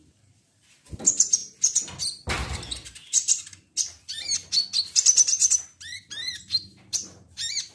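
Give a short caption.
Kolibri ninja sunbird calling: bursts of very high, rapid chirps and twittering trills, repeated in short phrases with brief gaps.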